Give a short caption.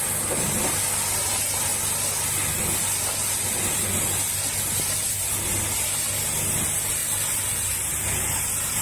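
High-pressure washer jet hissing steadily as the lance blasts water against the steel rear door of a dump truck trailer, with a low steady hum underneath.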